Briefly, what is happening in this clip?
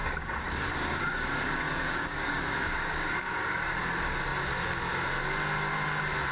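Dirt-track race car's engine racing on the track, heard from an in-car camera, loud and steady with its pitch rising and falling as the driver works the throttle.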